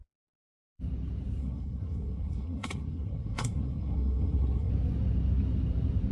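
Steady low rumble of a car idling, heard from inside the cabin, starting about a second in after a brief silence. Two short sharp clicks come about three and three and a half seconds in.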